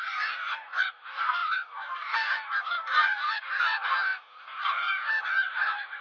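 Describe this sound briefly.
Animal calls in three separate stretches.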